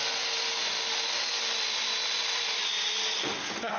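Parrot AR Drone quadcopter's four electric rotors whirring steadily with a faint hum as it hovers low and sets down to land. The whirr drops away about three and a half seconds in as it touches down.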